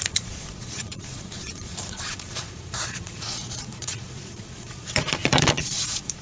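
Scissors cutting metallic lamé fabric and the fabric being handled. Quiet snips and rustles, with a short cluster of sharp clicks a little past the middle.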